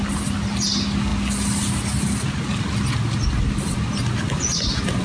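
Soft, wet squishing of hands rubbing shampoo lather into a puppy's wet belly fur, over a steady low hum. Two short high chirps sound, about a second in and near the end.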